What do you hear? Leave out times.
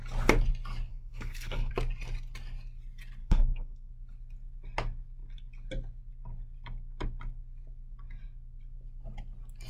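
Handling noise of airsoft tactical gear being put on: fabric rustling and clattering straps and buckles, with scattered sharp clicks and knocks, over a steady low electrical hum.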